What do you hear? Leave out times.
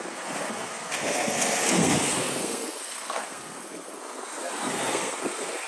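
Small surf washing up onto a sandy beach in repeated swells that rise and fade.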